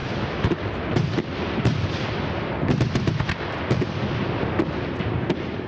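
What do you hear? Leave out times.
Professional fireworks display: aerial shells bursting in quick succession, a dense run of sharp bangs one after another.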